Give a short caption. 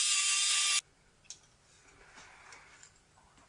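Small plastic phone parts clicking and tapping as they are handled.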